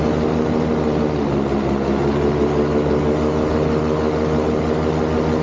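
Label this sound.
paramotor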